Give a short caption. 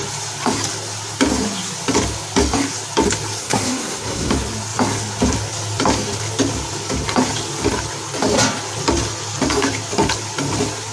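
Wooden spatula stirring fox nuts (phool makhana) as they roast in hot ghee in a non-stick pan.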